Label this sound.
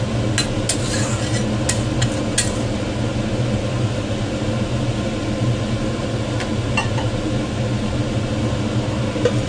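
spatula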